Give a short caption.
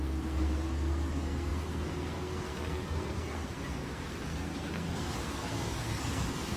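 Road traffic on a wet city street.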